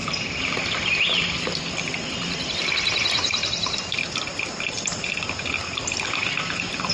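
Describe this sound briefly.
Birds chirping and calling in a forest, with a faint trickle of coffee dripping through a pour-over dripper. A few sharp knocks.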